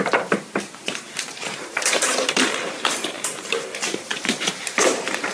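Light, irregular taps, clicks and brief scuffs: a fox terrier puppy moving about among hollow plastic ball-pit balls on a wooden floor.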